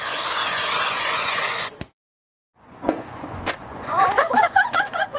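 Aerosol whipped-cream can spraying into a foil pie tin with a steady, wavering hiss, which cuts off suddenly about one and a half seconds in. After a moment of silence come sharp smacks of the cream pie hitting a face, then a run of short wavering voice-like sounds.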